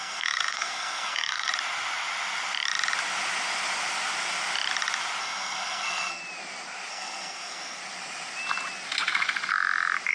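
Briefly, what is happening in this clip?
Ptarmigan giving short calls over a steady hiss.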